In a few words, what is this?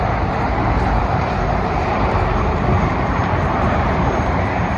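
reversing alarm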